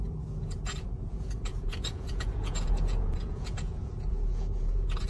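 Inside a Kia car's cabin: a steady low rumble with irregular sharp clicks and ticks throughout.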